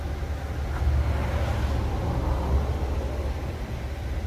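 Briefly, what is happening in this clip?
Mazda 6 engine idling steadily with the bonnet open, running smoothly and quietly on a freshly replaced air filter.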